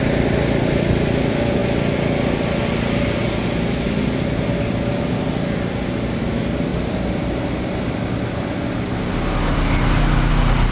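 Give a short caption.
Heavy diesel truck engines running steadily, a continuous low drone.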